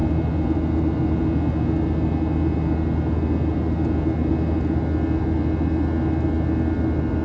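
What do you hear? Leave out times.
Steady cabin drone of a Boeing 737-900ER's CFM56-7B turbofan engines during the climb, heard from inside the cabin beside the engine: a low rumble with several steady whining tones over it.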